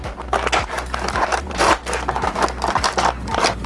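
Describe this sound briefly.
Clear plastic blister packaging crackling and rustling in quick, irregular clicks, with cutting snips and scrapes, as an action figure is cut free and pulled out of its tray.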